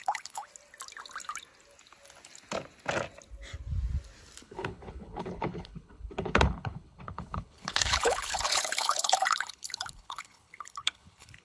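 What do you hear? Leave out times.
Water splashing and sloshing in a plastic tub as toy cars are dipped and rinsed by hand, with water dripping and pouring off them, in irregular bursts with short pauses.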